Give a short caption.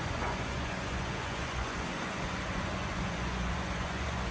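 Steady rumble and hiss of workshop background noise with a low hum, and a couple of faint knocks from the wooden toolbox being handled.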